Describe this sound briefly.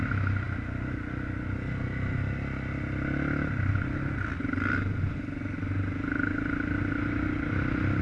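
Quad ATV engine running under load as it is ridden over a dirt track, its note rising and falling with the throttle, heard from a helmet-mounted camera. There are a few brief louder bursts along the way.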